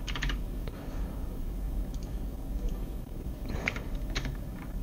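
Computer keyboard keystrokes and mouse clicks, faint and scattered in a few short clusters.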